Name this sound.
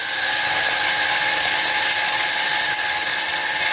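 MIG welder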